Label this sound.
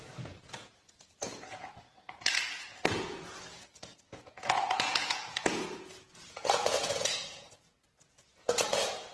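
coins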